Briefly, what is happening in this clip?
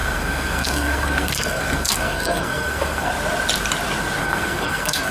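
Close-up chewing of a mouthful of rice and curry, with a few sharp wet mouth clicks and smacks, over a faint steady high-pitched hum.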